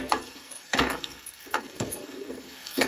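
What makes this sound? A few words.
spatula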